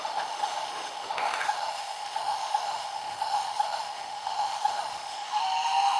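Small electric motor and plastic gears of a battery-powered toy train running with a steady whine as it drives along a wooden track. Near the end it grows louder and higher tones join in.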